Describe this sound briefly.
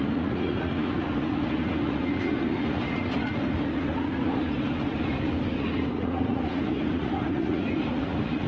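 Mall escalator running with a steady mechanical hum and rumble, with shoppers' voices mixed in.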